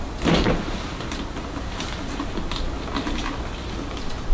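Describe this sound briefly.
Handling of a pebbled-leather handbag and its shoulder strap: light clicks and rustles from the strap's metal clip and rings.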